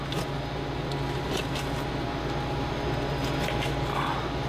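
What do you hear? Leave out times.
Steady low mechanical hum of a running motor, with a few faint clicks and soft handling noises from knife work on a hanging carcass.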